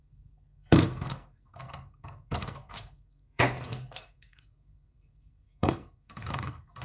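Beyblade spinning tops knocking and clacking against a plastic stadium as they are set down and handled: a string of about ten sharp knocks, the loudest about a second in and again about three and a half seconds in.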